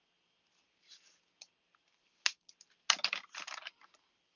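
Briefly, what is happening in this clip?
A run of sharp plastic clicks and clatters.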